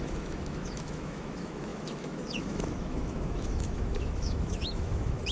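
House sparrows chirping: short, quick downward chirps, a few at first and more close together near the end, over a low rumble of background noise.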